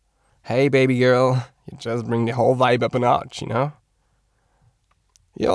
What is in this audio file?
Speech > Solo speech
Surfer dude - kit - Flirty (kit) 1
Subject : Recording my friend going by OMAT in his van, for a Surfer like voice pack. Date YMD : 2025 August 06 Location : At “Vue de tout Albi” in a van, Albi 81000 Tarn Occitanie France. Shure SM57 with a A2WS windshield. Weather : Sunny and hot, a little windy. Processing : Trimmed, some gain adjustment, tried not to mess too much with it recording to recording. Done in Audacity. Some fade in/out if a one-shot. Notes : Tips : Script : "Hey baby girl… you just bring the whole vibe up a notch, y’know?" "You’re like… sunshine, not gonna lie." "You got eyes like the ocean, and I get lost in 'em." "Wanna go watch the sunset or just vibe next to it together?" "You walk in, and it’s like the playlist just hits better."